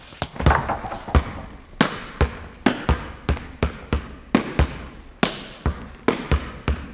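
Basketball dribbled on a hardwood gym floor, about three bounces a second, slightly uneven in rhythm, each bounce echoing in the empty hall.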